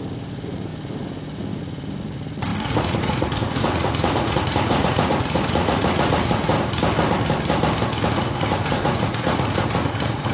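Mikasa tamping rammer's small engine idling, then about two and a half seconds in throttled up so that the rammer pounds rapidly and steadily, driving a vertical steel pipe down as a makeshift pile driver.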